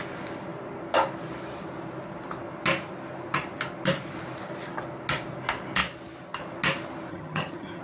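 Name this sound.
rolling pin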